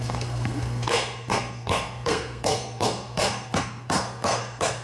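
Wooden mallet pounding the pocket of a water-soaked leather catcher's mitt to shape it. The sharp, even strikes begin about a second in and come nearly three a second, about eleven in all.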